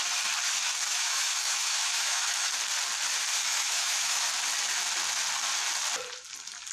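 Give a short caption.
Ginger-garlic paste frying in hot oil with chopped onions in a kadhai, a dense, steady sizzle as it is stirred with a wooden spatula.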